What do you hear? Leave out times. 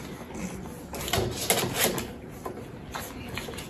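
French bulldog puppies moving about on blankets and a padded floor: soft pattering and scuffling of paws.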